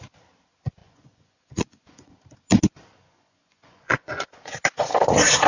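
Computer keyboard keys clicking singly, about one stroke a second, as text is typed. Near the end this turns into a second or so of denser clicking and rustle.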